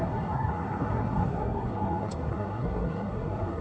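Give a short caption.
Steady in-cabin drone of a lifted 1996 Toyota Land Cruiser cruising at highway speed.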